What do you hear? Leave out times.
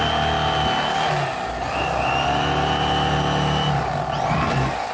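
Corded electric fillet knife running as it cuts a crappie fillet, its motor buzzing steadily.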